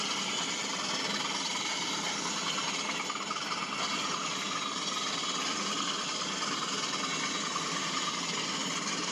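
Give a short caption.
OO-gauge model diesel locomotives running on the layout's track.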